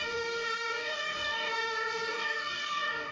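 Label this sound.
siren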